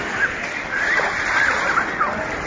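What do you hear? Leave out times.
Ocean surf washing onto a beach.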